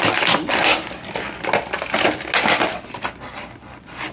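Stiff clear plastic blister packaging on a cardboard-backed toy box crackling and clicking as it is squeezed and pried at. Quick runs of sharp clicks fill the first three seconds, then they thin out.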